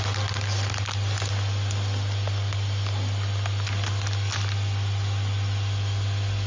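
A steady low hum under scattered crinkles and clicks of plastic-film packaging bags being handled, with one sharper click about two-thirds of the way through.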